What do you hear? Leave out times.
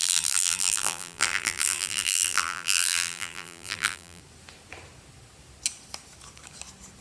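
Small plastic items handled by hand over a glass dish.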